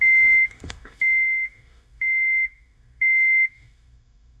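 Honda Element's dashboard warning chime: four evenly spaced high beeps, each about half a second long and about a second apart, stopping about four seconds in.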